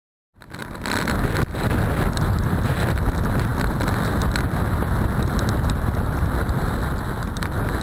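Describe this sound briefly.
Wind noise rumbling on a bicycle-mounted camera's microphone while riding on a wet road, with hiss of tyres and rain.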